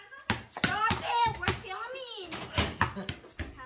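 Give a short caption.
Basketball bouncing on a concrete patio: many sharp bounces, irregularly spaced, between stretches of voices.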